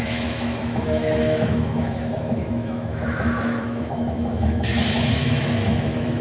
köln - performance by f.schulte
perfomance by frank schulte at K22, during the plan09 event at Körnerstr., Köln. Frank uses sounds from the radio aporee map for his artwork.